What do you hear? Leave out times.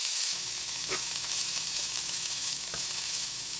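A string of soft, short kitchen clatters.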